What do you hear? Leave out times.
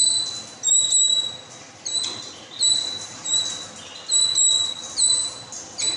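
Canaries calling.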